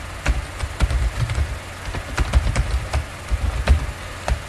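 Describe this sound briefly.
Typing on a computer keyboard.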